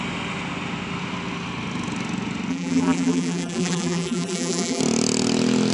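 Diesel engine of a loaded six-wheel dump truck pulling away over mud, with a farm tractor's engine running alongside. An engine note climbs in pitch and grows louder from about three and a half seconds in.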